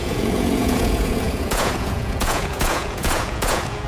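Gunshots in a film soundtrack: a run of five sharp shots starting a little before halfway in, at about two or three a second, over a deep, steady rumble.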